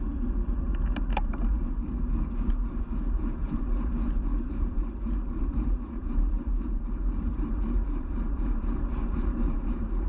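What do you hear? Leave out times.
Wind rushing over the microphone of a camera mounted on a road bike in motion, with the steady hum of the tyres on the asphalt.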